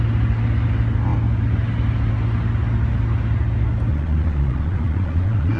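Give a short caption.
Steady low hum of an idling motor, with a few brief murmured words.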